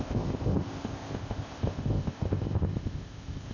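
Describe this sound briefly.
Sea surf breaking and washing up a sandy beach, with gusts of wind rumbling on the microphone.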